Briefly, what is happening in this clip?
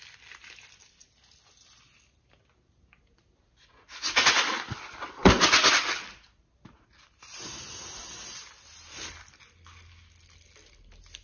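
Slime squeezed out of a cut-open balloon into a glass bowl, in two rounds.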